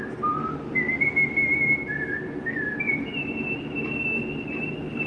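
A whistled tune of clear single notes that step up and down, then settle into a long high note held for over two seconds.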